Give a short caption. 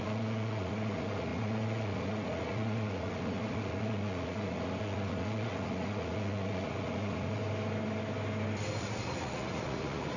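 Sawmill's stationary engine running steadily: a loud, continuous hum with a faint regular pulse and no cutting strain.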